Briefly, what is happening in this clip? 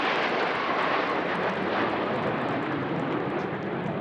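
Jet noise from the Red Arrows' formation of nine BAE Hawk T1 trainers, their Adour turbofan engines giving a loud, steady rush as they fly past.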